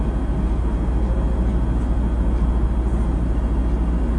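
A steady low background hum and rumble, like an air conditioner or fan running, unchanging throughout.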